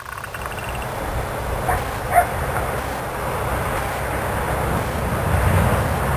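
A dog gives two short barks about one and a half seconds in, the second louder, over a steady outdoor background hiss and rumble.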